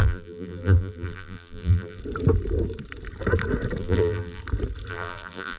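Underwater sound of water moving and bubbling around the camera, muffled, with irregular dull knocks and a few short clicks.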